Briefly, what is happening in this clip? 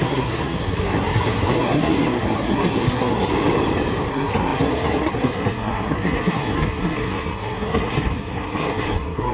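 An EMD WDP4 diesel-electric locomotive with a 16-cylinder two-stroke 710 engine runs past at speed with a passenger train.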